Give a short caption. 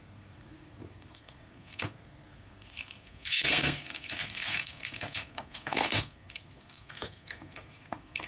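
Clear adhesive tape peeling off paper in short rips, with the crinkle of the tape-backed metal bezel frames being handled and pressed down.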